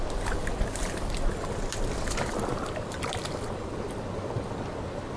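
A hooked brook trout splashing at the surface of a small pond as it is played on a line: a run of small, sharp splashes in the first three seconds or so, then quieter water.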